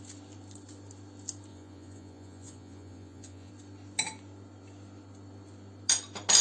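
Metal cutlery clinking against glass bowls: a single clink about four seconds in and two or three quick ones near the end, over a faint low hum.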